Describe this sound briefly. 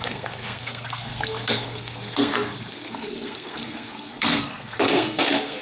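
Batata vadas (gram-flour-battered potato balls) deep-frying in hot oil in a kadhai, the oil sizzling and bubbling steadily.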